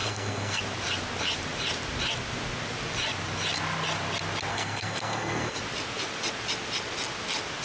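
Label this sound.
knife scraping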